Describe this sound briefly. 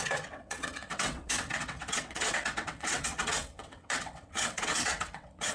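Lever-lock impression tool being turned and rocked in the keyhole of a CR Serrature lever lock.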